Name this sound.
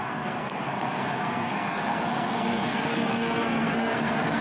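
bus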